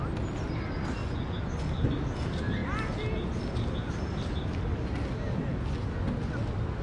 Rosengarten, Schosshalde, Bern, Schweiz - Rosengarten Park
Sunny winter day. Lot of people out in the parc, children playing to the left. Street traffic in the back.
Microphones: MKH50/MKH30 in MS-stereo configuration in Rode Blimp
Recorder: zoom F8
Bern, Switzerland, 1 February 2017